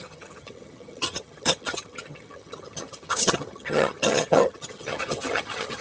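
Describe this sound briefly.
A metal ladle and a wooden spoon scraping and knocking in a stainless steel pot and against a metal jam funnel as hot tomato puree is ladled into glass canning jars. Scattered short clicks and clinks come irregularly throughout.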